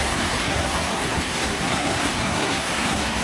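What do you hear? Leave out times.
Mountain stream rushing over rocks: a steady hiss of running water.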